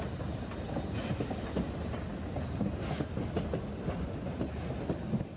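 Metre-gauge steam train rolling past at close range, its locomotive and carriage wheels clattering over the track in a steady clickety-clack.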